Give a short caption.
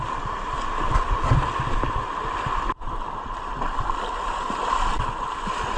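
Loud, steady rush of river water with irregular low thumps.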